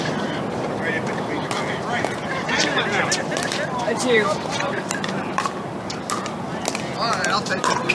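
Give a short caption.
Pickleball paddles hitting hard plastic balls: sharp pops at irregular intervals from the rallies, over a background of voices.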